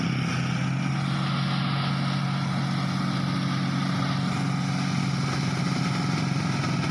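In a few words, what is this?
excavator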